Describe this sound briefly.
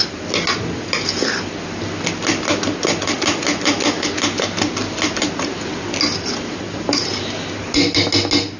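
Steel spoon beating eggs with chopped vegetables in a stainless steel bowl: a quick, steady clinking of the spoon against the bowl.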